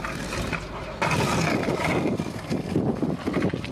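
Kick scooter wheels rolling over rough, coarse asphalt, a continuous gritty rumble with many small clicks that gets louder about a second in.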